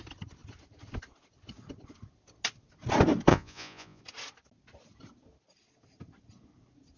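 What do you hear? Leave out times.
Parts of a rusty cast-iron drill press vise being handled on a workbench: scattered light metal clicks and knocks, with a few louder clatters.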